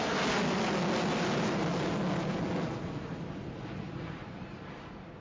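F-15 fighter jet's twin engines in afterburner: a loud roar whose pitch slides down as the jet passes, then fading over the last few seconds as it pulls away.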